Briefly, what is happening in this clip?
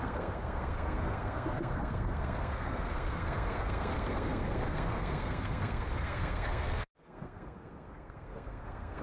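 Outdoor seaside ambience: wind rumbling on the microphone over water washing against a rock wall.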